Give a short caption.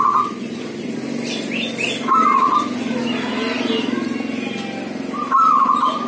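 Zebra dove (perkutut) cooing.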